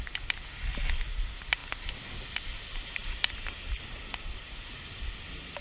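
Dull, muffled rumble heard through a GoPro's sealed waterproof housing, with scattered light ticks and taps on the case.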